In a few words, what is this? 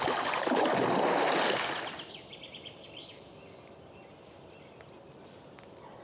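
fish splashing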